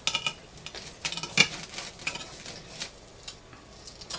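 Knife and fork carving a roast on a ceramic plate: a series of light metal-on-china clinks and scrapes, the sharpest about one and a half seconds in.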